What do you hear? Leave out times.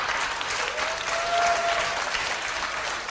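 Large audience applauding.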